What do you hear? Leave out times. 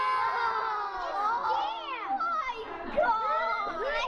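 A group of young children talking and exclaiming over one another, several high voices overlapping.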